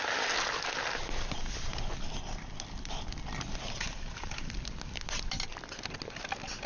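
Campfire crackling and popping close by, with the rustle of a food packet being emptied into a metal mug and a spoon stirring in the mug.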